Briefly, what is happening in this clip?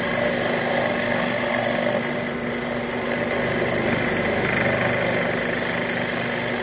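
Benchtop drill press running with a hole saw cutting down through a wooden stool seat.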